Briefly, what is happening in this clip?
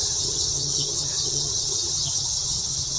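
Steady high chorus of crickets, with a low rumble underneath.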